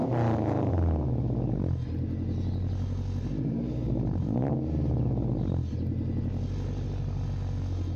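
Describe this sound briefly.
Car engine breathing through a 4-1 header, straight pipe and Spoon N1 muffler, idling steadily and blipped up and down several times.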